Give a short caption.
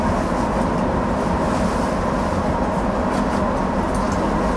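A stopped 205 series electric train's onboard equipment humming steadily, heard from the driver's cab: a low rumble with a thin steady whine and a few faint clicks.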